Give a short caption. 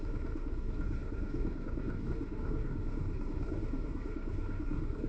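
Boat's outboard motor idling steadily, with an even, rapid low pulse.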